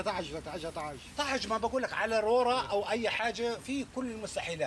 Prinzenallee, Soldiner Kiez, Wedding, Berlin, Deutschland - Prinzenallee, Berlin - In front of OKK
Prinzenallee, zwischen OKK und dem benachbarten Shop: Diskussion über notwendige Reparaturen an einer Leuchtreklame in Form einer Wasserpfeife.
Berlin, Germany, 10 November 2012